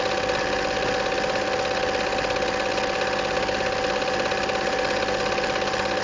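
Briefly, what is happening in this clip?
Film projector mechanism running steadily, a continuous whirring clatter of its gears and film-pulling claw with a few steady hum tones, unchanging throughout.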